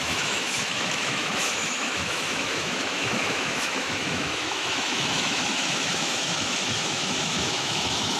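A forest stream in flash flood: muddy water rushing steadily over flooded ground and through a small concrete culvert.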